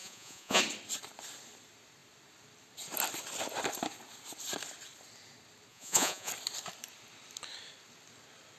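Scattered knocks and rustling from handling: moving about and picking up a saw chain's cardboard box, in short clusters about a second, three to five seconds and six seconds in.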